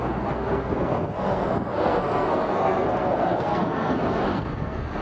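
A lorry's engine running close alongside, a steady low hum over street traffic noise.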